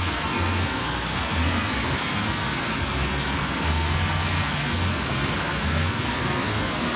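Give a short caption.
Steady rushing noise of a machine-made surf-pool wave breaking and peeling along the pool, with wind buffeting the microphone in uneven low rumbles.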